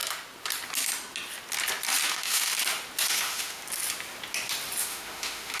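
Crinkling and rustling of MRE packaging handled by hand, the heated black foil entree pouch being gripped and turned. Irregular crackles and short rustles, loudest about one and a half seconds in and again right at the end.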